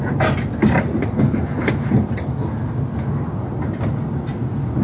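Scattered plastic clicks and knocks from hands working a loosened car headlight assembly free. The sharpest click comes right at the start; the rest are lighter and irregular, over a faint steady low hum.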